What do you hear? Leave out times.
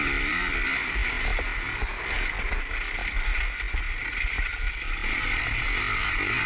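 Honda motocross bike's engine running hard under the rider, its pitch rising and falling again and again as the throttle is opened and closed.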